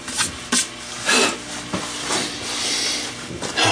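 Handling noises on a workbench: a string of short rubs and light knocks as tools and parts are picked up and moved, the loudest near the end.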